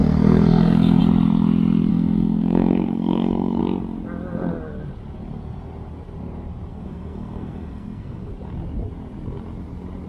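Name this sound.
motorcycle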